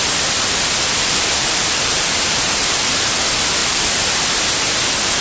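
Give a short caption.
Loud, steady static hiss with nothing else in it, strongest in the highs and unchanging throughout: a glitch in the recording, with the picture frozen, rather than any sound from the ring.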